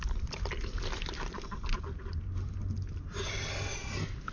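Hands digging and groping through wet mud and water in a flooded hole, feeling for catfish: small squelches and clicks throughout, with a short rush of splashing about three and a half seconds in.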